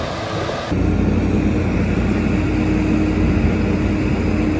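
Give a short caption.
Diesel machinery running steadily.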